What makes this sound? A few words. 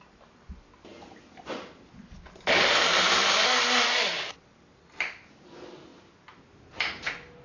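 blender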